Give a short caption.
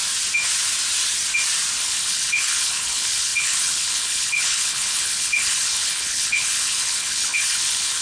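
Two wire drum brushes swept in continuous circles on a practice pad, a steady hiss that swells slightly with each stroke.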